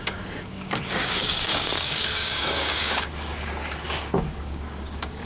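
Casting reel's spool spinning as line pays out on a cast: a soft steady hiss lasting about two seconds that cuts off sharply. A few faint clicks of rod and reel handling come before and after it.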